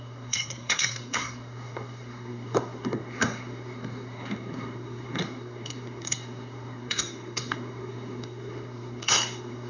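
Sharp clicks and knocks of hand tools and metal hardware as a large RC monster truck wheel is fitted onto its hub and its wheel nut done up, scattered irregularly with one louder knock about nine seconds in, over a steady low hum.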